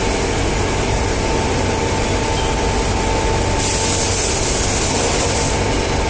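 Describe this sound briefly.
CNC turning center running with its spindle stopped: a steady machine hum with a constant thin whine, while the tool turret is jogged toward the workpiece.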